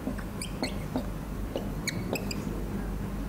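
A quiet room with a steady low hum, under a few faint scattered clicks and several brief high-pitched squeaks or chirps.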